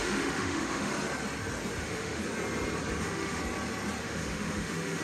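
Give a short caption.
A 6,000 lb electric winch on a 1946 Willys CJ2A running steadily under load, its motor and gears winding in cable.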